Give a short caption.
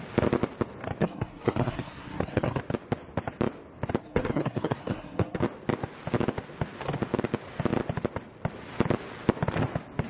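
Aerial fireworks going off in a continuous barrage.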